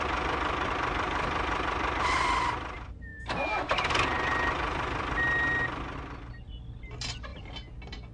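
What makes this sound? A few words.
engine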